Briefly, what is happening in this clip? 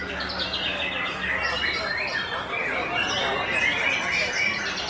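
Several white-rumped shamas (murai batu) singing at once, a dense, continuous tangle of overlapping whistles, trills and harsh chattering calls.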